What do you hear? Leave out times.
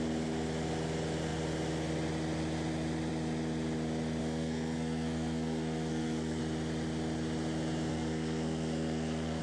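Aircraft engine and propeller drone heard from inside the cabin in flight: a loud, steady hum that holds one pitch throughout.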